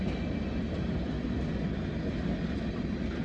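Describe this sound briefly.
Loaded freight cars of a Norfolk Southern manifest train rolling steadily past: a continuous rumble of steel wheels on rail with clickety-clack over the joints.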